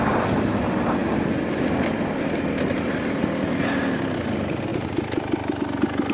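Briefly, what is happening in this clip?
Beta 250RR two-stroke dirt bike engine running and revving as it rides a trail, with rapid firing pulses and a wavering pitch.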